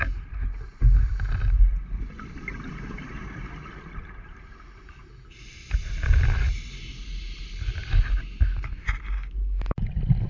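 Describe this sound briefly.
Scuba breathing heard through an underwater camera housing: irregular hissing bursts and rumbling gushes of exhaled bubbles from a diver's regulator.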